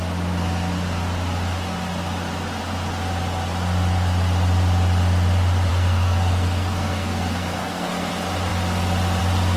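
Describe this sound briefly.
John Deere tractor's diesel engine running at a steady speed as it drives a feed mixer wagon along the feed alley.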